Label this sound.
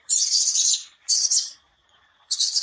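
animal calls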